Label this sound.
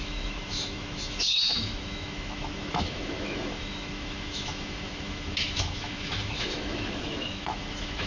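marmoset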